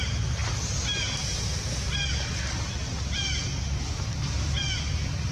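An animal calling: five short calls, each falling slightly in pitch, repeated about once a second over a steady low rumble.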